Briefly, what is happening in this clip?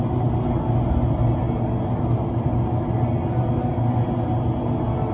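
Steady low rumble and hum of an indoor swimming-pool hall during a race, even throughout with no distinct splashes or cheers standing out.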